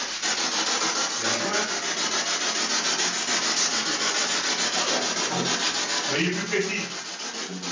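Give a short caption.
Continuous loud hissing static, steady throughout, with a few brief faint voice-like fragments in it.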